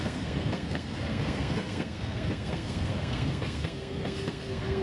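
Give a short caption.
Loaded freight train rolling past, its wagon wheels clattering steadily over the rail joints with a continuous rumble.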